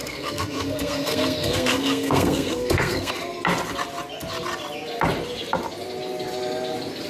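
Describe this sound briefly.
Stone pestle (ulekan) grinding and scraping chillies and tomatoes into sambal in a clay mortar (cobek), with several sharp knocks of stone against clay.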